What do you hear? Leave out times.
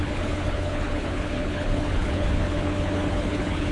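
Generator set on board a former JNR 203-series coach (KuHa 202-3) running steadily while the train stands still: a constant machine hum with a steady tone on top.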